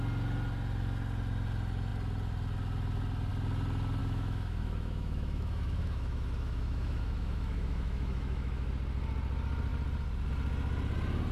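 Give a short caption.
Harley-Davidson Road Glide's V-twin engine running under way on the road.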